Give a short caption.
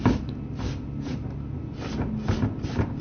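A small hand pad rubbing and scrubbing across grouted glass mosaic tiles in short, irregular strokes, wiping off excess grout.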